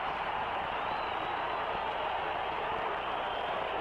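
Steady stadium crowd noise from a television broadcast, the crowd reacting to an interception-return touchdown.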